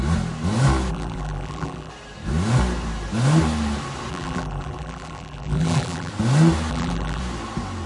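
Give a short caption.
Mercedes-AMG GLC43's twin-turbo V6 revved while standing still, heard through an Fi Exhaust valvetronic cat-back with a catless downpipe: three pairs of quick throttle blips, each rising and falling in pitch, dropping back to idle between them.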